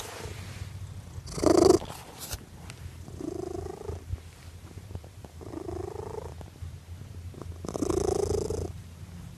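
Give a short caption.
Domestic cat purring steadily.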